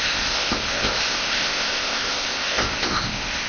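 Onions, green chillies and tomato paste sizzling in hot oil in a hammered metal kadai with a steady hiss, stirred with a metal spatula that scrapes the pan now and then.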